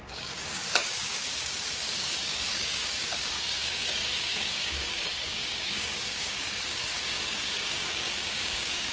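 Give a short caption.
Fish fillets sizzling in hot butter and olive oil in a frying pan.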